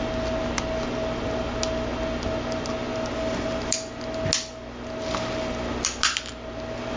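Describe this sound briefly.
Sharp clicks and snaps of a thin metal screwdriver prying at the clear plastic cover of an old Alco isolation relay.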